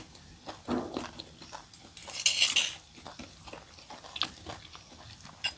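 A metal spoon scraping and clinking against a stone mortar as sambal is scooped out, with a longer scrape about two and a half seconds in. Soft chewing sounds from eating come in between.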